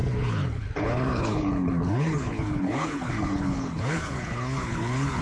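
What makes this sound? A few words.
snowmobile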